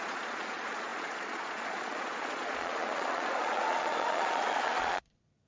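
Audience applauding steadily, growing a little louder, then cutting off suddenly near the end.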